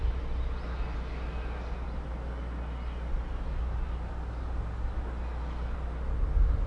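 Shipyard ambience: a steady low rumble with a faint, steady mid-pitched hum under it, swelling briefly about six and a half seconds in.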